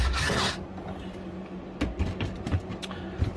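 A long masonry drill bit on a cordless drill being worked back out of a freshly drilled hole through the wall: two short bursts of grinding and scraping in the hole, then a few light knocks and rattles as the drill and bit are handled.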